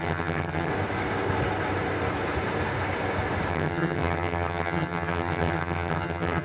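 Steady rushing mechanical noise with a low hum, even in level, with a couple of faint ticks near the end.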